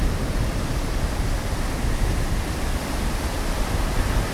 Lagoinha do Leste, Florianópolis, Santa Catarina, Brazil - Lagoinha do Leste beach sound
The sound of the Lagoinha do Leste beach before the rain drops.
recorded with a ZOOM H1